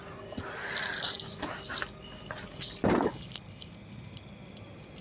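Rustling and shuffling of a person moving close by, then one loud, sudden thud about three seconds in. Faint insects chirp steadily in the background.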